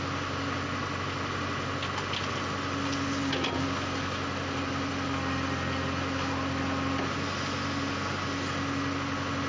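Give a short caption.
JCB 3CX backhoe loader's diesel engine running steadily under load, with scattered knocks and crunching as its bucket tips red soil into a tipper truck's steel body.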